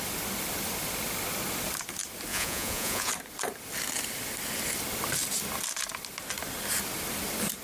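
Plastic clicks and rattles of a Lego model being handled, from about one and a half seconds in, over a steady hiss with a faint high tone.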